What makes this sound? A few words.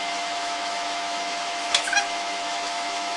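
hum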